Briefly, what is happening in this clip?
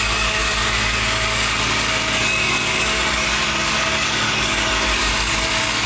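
Osterizer blender motor running at speed, churning a thick chocolate milkshake mixture in the glass jar. The motor note wavers briefly and picks up again shortly before it stops.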